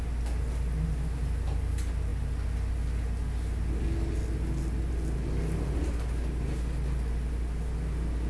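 A steady low rumble throughout, with a few faint, short scrapes of a straight razor shaving stubble on the jaw and neck.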